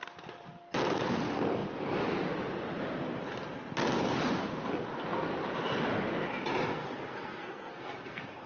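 Explosive demolition charges going off to fell a limestone storage bin: a few small cracks, then two loud blasts about three seconds apart. Each is followed by a long rumble of the structure collapsing that slowly dies away.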